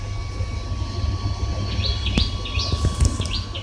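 Small birds chirping faintly, with a run of short, quick, high chirps in the second half.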